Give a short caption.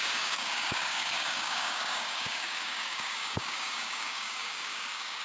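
Shrimp and mixed vegetables sizzling in hot oil in a non-stick pan as they are stir-fried, a steady hiss that eases slightly.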